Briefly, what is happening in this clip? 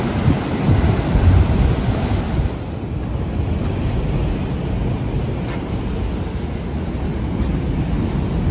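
Wind buffeting the microphone in gusts over the steady wash of sea surf.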